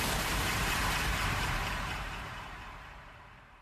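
The end of a hip-hop track fading out: its last sound dies away steadily over about three seconds.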